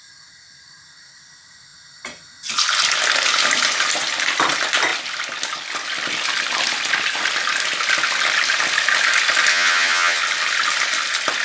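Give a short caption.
Fish frying in hot vegetable oil in a frying pan. A faint steady hiss comes first while the oil heats.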